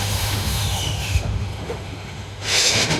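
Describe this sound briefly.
Power-tool noise in a metal workshop.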